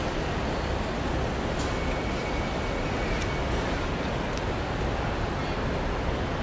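Steady city street noise of passing road traffic, a dense rumble with no single vehicle standing out.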